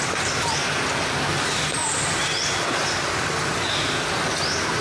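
Outdoor woodland ambience: a steady background hiss with scattered short, high bird chirps, and a brief click about two seconds in.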